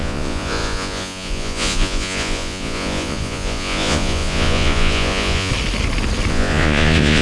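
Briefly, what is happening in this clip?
Wind rushing and buffeting on a bike-mounted action camera's microphone, with the rumble of tyres rolling over a loose gravel trail at speed. It eases briefly a few times.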